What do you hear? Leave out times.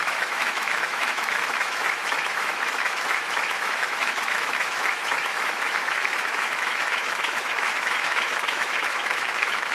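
Many people clapping: dense, steady applause that holds at an even level throughout.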